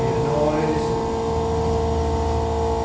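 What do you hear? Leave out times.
Electric fuel pump running with a steady hum, delivering about 7 pounds of fuel pressure to a nitrous oxide system.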